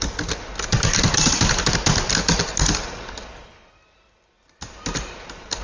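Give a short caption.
Typing on a computer keyboard.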